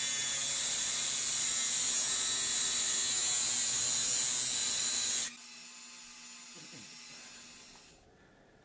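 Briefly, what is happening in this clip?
Rotary tool with a thin cutoff disc spinning.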